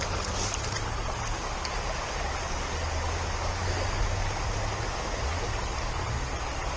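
Creek water running steadily, over a low rumble.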